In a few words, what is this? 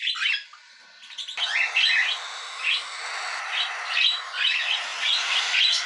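cockatiel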